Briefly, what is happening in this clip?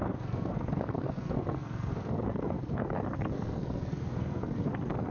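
Riding noise from a Yamaha R15 V3 motorcycle on the move: wind rushing over the microphone mixed with the steady hum of its 155 cc single-cylinder engine.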